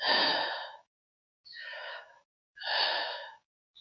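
A woman breathing heavily and deeply close to a headset microphone: three long audible breaths about a second apart, the first and third stronger, then a faint one near the end.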